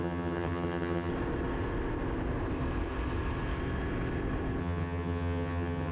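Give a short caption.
Can-Am Ryker 900's three-cylinder engine running at a steady cruising speed, heard from onboard while riding, with heavy wind rumble on the microphone.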